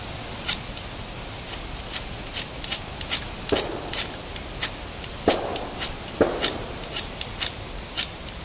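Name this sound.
fire-starter rod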